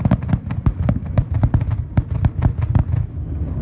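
Fireworks finale: a rapid, irregular barrage of loud bangs from bursting aerial shells, several a second, with the last strong bang near the end.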